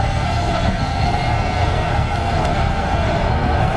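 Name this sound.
diesel locomotive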